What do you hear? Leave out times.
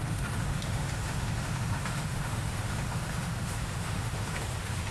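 Steady rain falling, with scattered individual drop taps over a constant hiss and a low rumble underneath.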